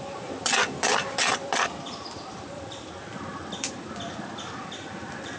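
Four quick scrapes of a metal spoon on a wooden tray about half a second in, clearing ground paste off the spoon, then one light click later on.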